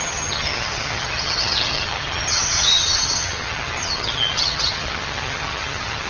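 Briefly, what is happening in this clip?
Outdoor ambience of small songbirds chirping and trilling.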